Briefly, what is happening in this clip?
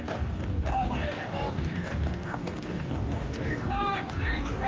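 Outdoor crowd ambience: people talking in the background over a low rumble.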